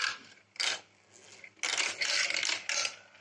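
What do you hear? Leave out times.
Glass marbles rolling and clattering through a plastic marble run: spinning around funnels, dropping through tubes and clicking against the plastic track pieces.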